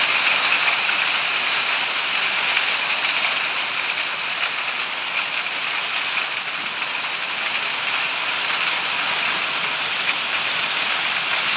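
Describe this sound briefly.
Heavy rain falling steadily onto a road and wet, puddled ground: an even, dense hiss with no let-up.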